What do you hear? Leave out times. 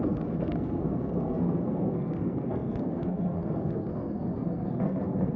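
Miniature railroad train rolling over newly laid track.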